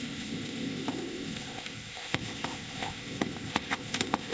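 PocketRocket gas canister stove burning steadily under a frying pan of sizzling trout and rice. A metal spoon clicks and scrapes against a small metal pot a dozen or so times as rice is scooped out.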